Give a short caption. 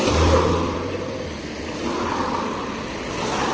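Road traffic: cars passing one after another.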